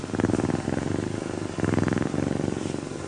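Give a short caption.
Sleeping kitten purring steadily as it is stroked.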